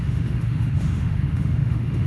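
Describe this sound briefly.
A steady low rumble with a faint hiss above it and no distinct event.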